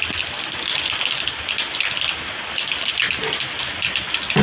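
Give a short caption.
Heavy rain pattering steadily on leaves and soil, with a stream of runoff water splashing into a plastic bucket.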